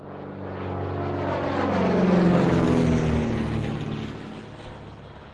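Propeller airplane flying past: its engine sound swells, peaks about halfway through with its pitch dropping, then fades away.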